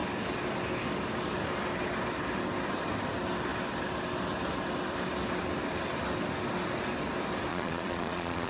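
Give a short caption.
Bolliger & Mabilard floorless roller coaster's chain lift running as a train climbs the lift hill: a steady mechanical rattling hum with a faint whine.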